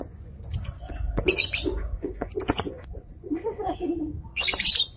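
Lovebird chirping: shrill, high-pitched calls in about five short bursts, with a few small clicks between them.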